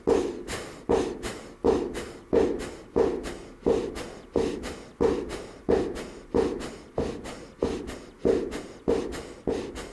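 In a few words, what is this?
breathing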